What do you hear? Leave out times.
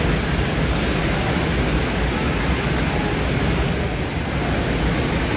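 Indoor swimming pool ambience.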